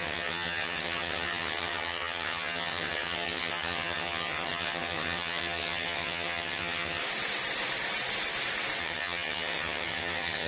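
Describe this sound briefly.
Sawmill band saw running steadily while its blade rips lengthwise through an acacia log.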